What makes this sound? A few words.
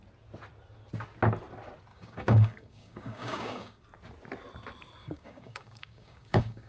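hose water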